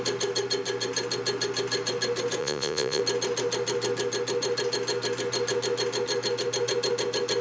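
Shop machine tool running steadily: an even hum with a fast, regular ticking at about nine a second.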